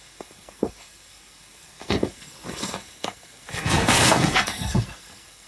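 A startled cat scrambling off a leather armchair: a few soft knocks and creaks of the leather, then a loud burst of scuffling and thumps about three and a half seconds in as it bolts.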